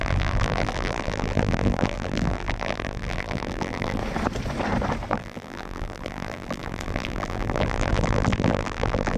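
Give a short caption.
Mountain bike riding fast down a rough trail: tyres rolling over dirt and roots, the bike rattling over bumps, with wind rushing over the microphone.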